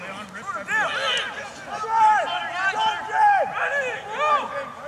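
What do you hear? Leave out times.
Men shouting during a rugby match: several voices calling and yelling across the pitch, overlapping in bursts, with no clear words.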